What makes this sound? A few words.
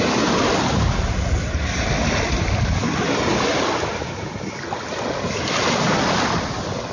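ocean waves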